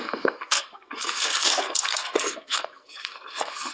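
Close-miked eating: chewing and wet mouth clicks and smacks, with a busier stretch of crackly noise about a second in.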